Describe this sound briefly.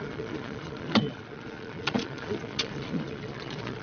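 Boat engine humming steadily on open water, with a few sharp clicks and knocks.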